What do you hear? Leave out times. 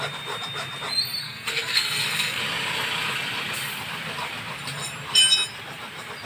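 Abrasive pad rubbed by hand back and forth over a car tyre's rubber sidewall where a puncture has just been sealed.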